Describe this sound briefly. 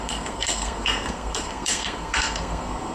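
Metal spoon stirring a thick paste of coconut milk powder and hot water in a plastic bowl, with faint, irregular clicks and taps as the spoon knocks and scrapes the bowl.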